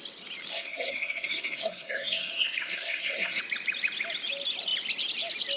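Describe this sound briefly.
Steady high-pitched chirring of insects.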